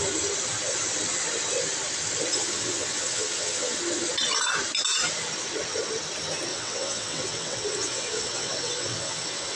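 A pot of beef karahi curry sizzling steadily on the heat as yogurt is added. About four and a half seconds in, a quick run of ringing metal clinks sounds as a steel bowl knocks against the aluminium pot and the spoon in it.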